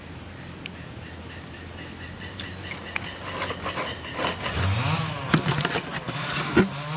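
An engine revving nearby, its pitch rising about halfway through and again near the end, over a steady high drone of insects, with sharp clicks scattered through the second half.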